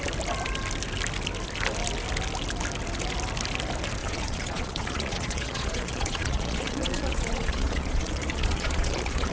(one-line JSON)
{"title": "Fountain, Nova Gorica, Slovenia - Fountain near the municipality building", "date": "2017-06-06 16:30:00", "description": "The sound of the water from the fountain near the municipality building in Nova Gorica.", "latitude": "45.96", "longitude": "13.65", "altitude": "99", "timezone": "GMT+1"}